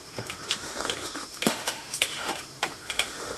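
Scattered light clinks and scrapes of spoons against plates and bowls as rice and side dishes are served.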